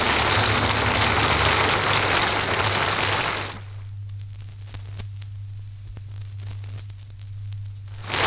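Studio audience applause heard through the crackle of an old acetate disc transfer, cutting off abruptly about three and a half seconds in. What remains is the disc's surface noise: faint crackle and clicks over a steady low hum. The applause comes back suddenly about a second before the end.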